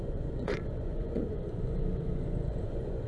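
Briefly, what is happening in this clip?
Knocks and scrapes from a body-worn camera jostling against a firefighter's turnout coat.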